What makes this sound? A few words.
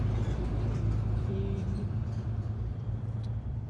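motor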